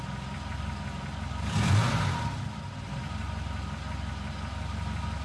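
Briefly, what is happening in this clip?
BMW E21 315's 1.6-litre four-cylinder engine idling steadily, still cold after a start in sub-zero weather.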